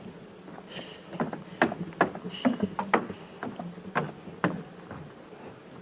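A flurry of irregular sharp knocks and clicks, a few a second, from about one to four and a half seconds in, over a faint steady low hum.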